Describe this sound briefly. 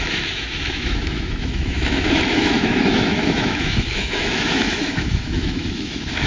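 Snowboard sliding and carving over packed snow at speed, with wind rushing over the microphone: a steady rumble and hiss that swells and eases with each turn.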